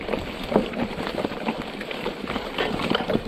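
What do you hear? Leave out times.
Mountain bike rattling and clattering over an overgrown railway bed, with many close-spaced knocks as it bumps over the old sleepers and grass and brush swishing against the frame and wheels.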